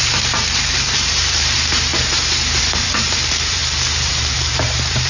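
T-bone steak searing in avocado oil on a hot flat-top griddle, sizzling steadily with scattered small pops.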